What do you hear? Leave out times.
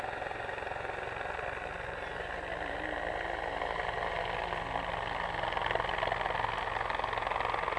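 Bell 412 twin-turbine military helicopter flying past at low level.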